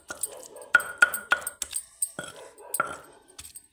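Hand stone of a sil-batta grinding stone knocking and rubbing on the flat stone slab as food is crushed: about nine sharp knocks in an uneven rhythm, with softer rubbing between them.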